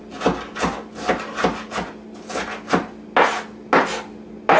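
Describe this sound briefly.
Kitchen knife chopping onion and bell peppers finely on a plastic cutting board.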